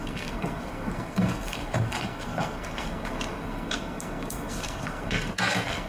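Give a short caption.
Eating sounds: chewing crispy fried fish and rice, with scattered sharp clicks and scrapes of a metal fork and spoon against the plate and sauce dish.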